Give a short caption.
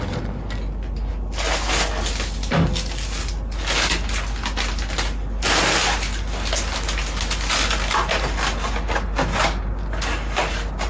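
Plastic shopping bag rustling and crinkling as groceries are lifted out of it, with irregular knocks and clicks of packages and containers set down on a kitchen counter.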